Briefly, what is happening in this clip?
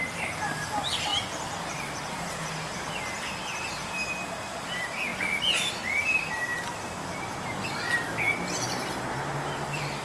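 Birds chirping in short, scattered calls over a steady outdoor hiss.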